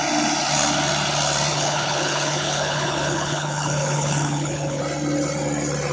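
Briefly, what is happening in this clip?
Trakstar 545 tractor's four-cylinder diesel engine running steadily with an even drone as it pulls a rotavator through wet, muddy paddy ground.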